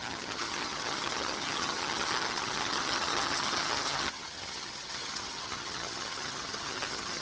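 Steady hiss of falling rain, a little quieter after an abrupt change about four seconds in.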